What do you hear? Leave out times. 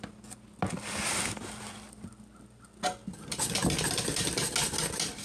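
A scraper working thick, just-boiled pastry cream around the inside of a stainless steel stockpot: a scratchy scraping against the pot's metal wall.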